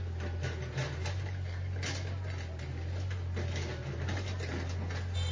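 Truck engine idling: a steady low hum, with scattered short clicks and rattles over it.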